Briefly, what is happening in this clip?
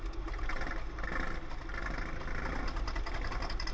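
A group of Harley-Davidson V-twin motorcycles riding slowly together in traffic, their engines rumbling steadily at low speed.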